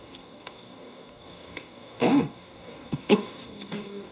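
A person chewing a bite of an Egg McMuffin with soft mouth sounds, a short hummed "mmm" that rises and falls in pitch about two and a half seconds in, then a few sharp mouth clicks.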